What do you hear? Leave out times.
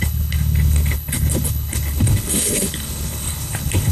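Small clicks, rustles and scrapes of hands working a tweeter's wiring connector and plastic dash trim in a car's dashboard speaker opening, over a steady low hum.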